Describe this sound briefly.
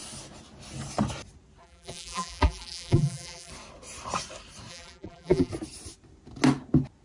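Packaging being torn and crinkled open by hand, in irregular rustles and tears, while paper gift boxes are handled.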